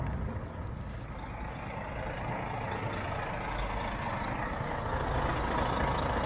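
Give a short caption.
Volvo FH4 tractor unit's 460 hp Euro 6 13-litre straight-six diesel idling steadily.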